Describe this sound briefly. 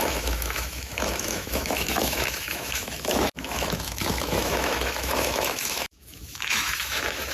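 Soft gym chalk and cornstarch being crushed: a dense run of crunchy, powdery crackling.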